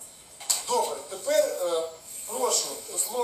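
Speech: a voice talking in a small room, with a short click just under half a second in.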